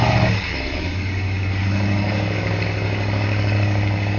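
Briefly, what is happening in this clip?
Off-road vehicle's engine running steadily at low revs as it crawls along a rutted dirt track.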